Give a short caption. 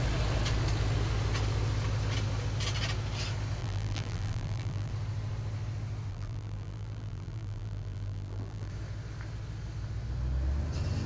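Pickup truck engine running with a steady low hum.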